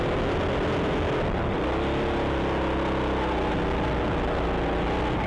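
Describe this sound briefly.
Racing go-kart's motor heard loud from on board the kart.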